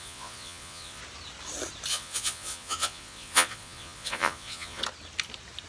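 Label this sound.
snail shells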